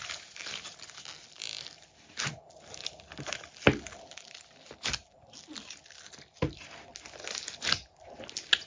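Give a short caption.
Hands squishing and kneading clear slime mixed with modelling clay, giving irregular sticky pops, clicks and crackles.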